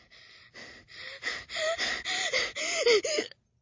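A person gasping in quick rhythmic breaths, about five a second, faint at first and growing loud from about a second in, with voiced, wavering cries in the later ones before stopping abruptly: acted, exaggerated sobbing over a dying character.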